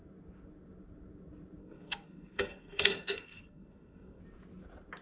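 Several sharp metal clinks and knocks from steel parts and tools being handled on a belt grinder's platen assembly during adjustment, four close together around two to three seconds in and one more near the end, over a low steady hum.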